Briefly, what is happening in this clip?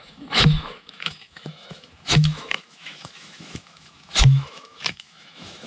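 Axe chopping into a log.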